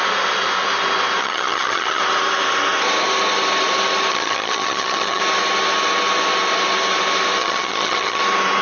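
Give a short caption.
Upright carpet shampoo cleaner running, its suction motor making a steady whir with a thin whine, drawing dirty, foamy water up into its recovery tank.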